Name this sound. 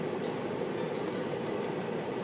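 machinery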